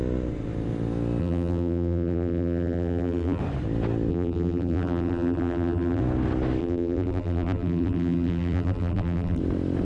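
KTM 125 Duke's single-cylinder engine accelerating through the gears: its pitch climbs steadily, drops at an upshift about three seconds in, climbs again, and drops at another shift about six and a half seconds in.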